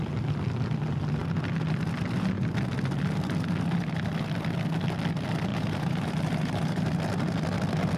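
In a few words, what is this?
dragster engine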